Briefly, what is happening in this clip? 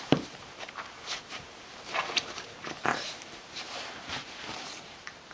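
Pit bull–hound mix puppy rolling and playing on a couch, making short irregular snuffles and rustles.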